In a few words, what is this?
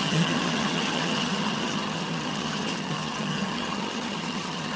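river rapids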